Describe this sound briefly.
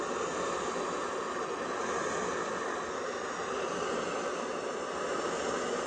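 Pressurized pump-type kerosene stove burner running on waste cooking oil.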